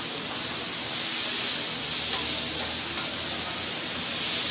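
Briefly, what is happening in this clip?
Chicken pieces frying in oil in a pan on a gas stove, sizzling with a steady hiss as they are stirred with a wooden spatula.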